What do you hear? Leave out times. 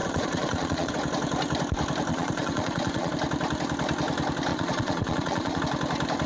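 Single-cylinder Swan 6HP diesel engine running at a steady speed with a rapid, even firing beat, driving a chaff cutter's flywheel.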